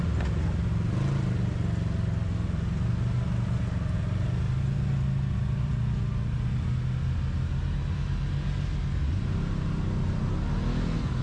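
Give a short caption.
Engine of a Kawasaki Teryx KRX 1000 side-by-side, a parallel twin, running under load on a trail.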